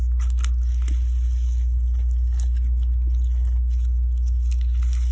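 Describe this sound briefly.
Jelly slime mixed with bits of melamine sponge being squeezed and crushed between the fingers, the sponge bits giving a crisp, crackly crunch.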